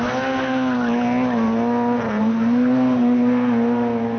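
Lada estate rally car's four-cylinder engine revving hard, held at a high, steady pitch with a brief dip about halfway through, as the car slides through a bend with some tyre squeal.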